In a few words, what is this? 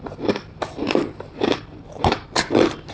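ice chewing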